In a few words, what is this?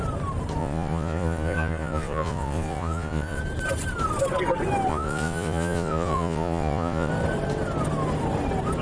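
police siren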